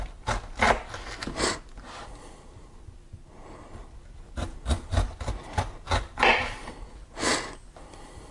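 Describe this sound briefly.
Kitchen knife cutting the rind off a whole pineapple on a wooden cutting board: clusters of short cutting strokes separated by pauses.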